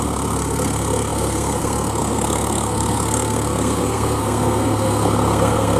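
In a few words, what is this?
tractor engine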